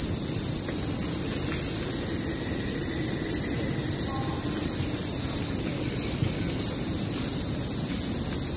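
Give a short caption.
Steady, high-pitched chorus of insects, a continuous shrill trill, with faint short calls now and then beneath it.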